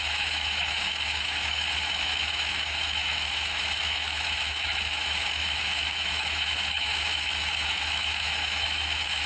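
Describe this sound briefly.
Loud, steady wind rush on a camera mounted outside a high-wing light aircraft in flight, with the aircraft's engine droning underneath.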